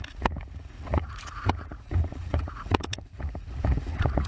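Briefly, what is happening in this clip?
Wind buffeting the microphone of a camera on a planing windsurf board, with water spray hissing and chop slapping the board in many sharp hits.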